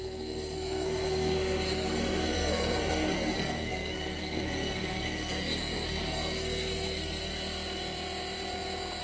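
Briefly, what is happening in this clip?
HK 450 Pro electric RC helicopter spooling up.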